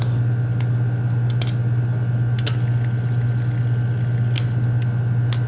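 A few faint, scattered clicks and scrapes from a small drill bit being turned by hand in a Bic lighter's plastic top, over a steady low hum.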